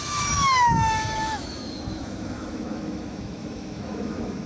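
Speed Shark RC model plane's electric motor and propeller whining in a fast low pass. The whine swells to its loudest about a second in, drops steeply in pitch as the plane goes by, and fades within two seconds.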